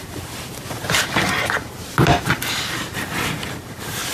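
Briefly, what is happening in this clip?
Repeated rubbing strokes on paper.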